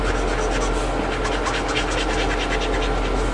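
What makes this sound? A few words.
marker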